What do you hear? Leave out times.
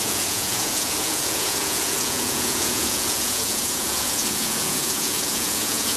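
Torrential rain pelting a street and pavement, a steady dense hiss.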